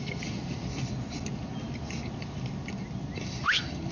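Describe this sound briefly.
A person chewing a mouthful of burger with the mouth closed: faint wet clicks over a steady low hum.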